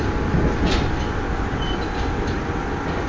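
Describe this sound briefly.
Nagoya Municipal Subway 3000 series electric train running, heard inside the car.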